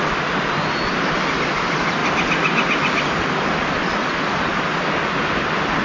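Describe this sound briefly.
Steady outdoor background hiss with a few faint bird calls.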